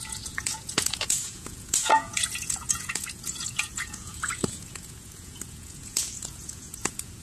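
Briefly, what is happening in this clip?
Scattered knocks and short ringing metallic clinks as stones and a metal saucepan are set on a fire pit's metal rods.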